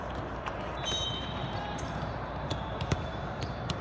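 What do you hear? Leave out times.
Busy volleyball tournament hall: a steady murmur of many voices, with sharp ball hits and bounces from the surrounding courts and a few short high-pitched squeaks.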